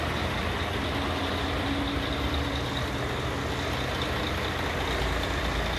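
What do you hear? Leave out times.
Mercedes-Benz Actros 4140 truck's diesel engine idling steadily, a constant low drone with a hum.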